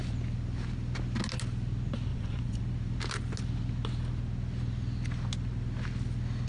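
Footsteps on dry dirt, faint, with a few sharp knocks: a cluster about a second in and two more around three seconds in, over a steady low hum. No gunshots.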